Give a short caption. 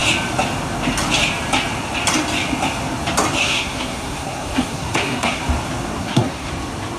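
Metal ladle clinking and scraping against a steel wok as egg and rice are stir-fried.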